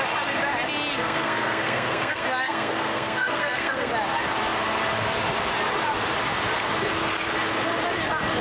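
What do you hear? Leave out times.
Indistinct chatter of voices over the steady noise of street traffic.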